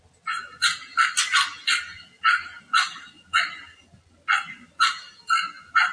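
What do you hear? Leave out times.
A dog barking.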